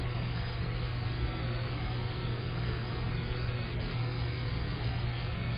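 A steady low hum with an even hiss behind it, unchanging throughout; no bird calls stand out.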